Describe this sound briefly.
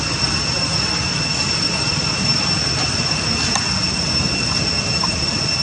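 Steady outdoor background noise.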